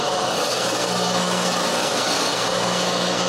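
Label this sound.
table saw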